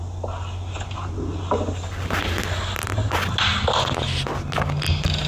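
A run of irregular sharp clicks and knocks, loudest in the middle of the stretch, over a steady low hum.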